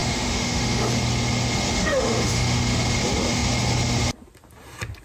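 Young puppies whimpering and yipping, the clearest a single falling whine about two seconds in, over a loud steady rushing noise that cuts off abruptly about four seconds in.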